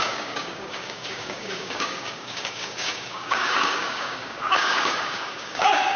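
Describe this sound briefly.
Badminton rackets striking the shuttlecock in a fast doubles rally.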